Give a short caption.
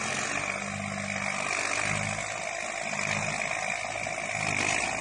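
New Holland T6050 tractor's diesel engine running under load as its front blade shoves a heap of crushed stone, with a steady hiss of scraping gravel over the engine note.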